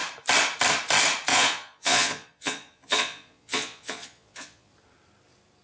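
Small impact wrench hammering in short repeated bursts, about three a second, to undo the 22 mm nut on a Mercedes air pump's clutch pulley. The bursts grow shorter and fainter and stop about four and a half seconds in as the nut comes free.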